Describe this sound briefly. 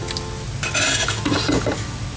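Kitchen knife scraping diced cucumber off a wooden cutting board into a ceramic bowl: a few short scrapes and knocks.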